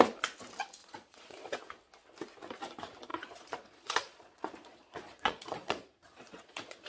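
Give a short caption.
Cardboard packaging box being opened by hand: irregular scrapes, rustles and small knocks as the taped cardboard flaps are pulled loose and the box is handled.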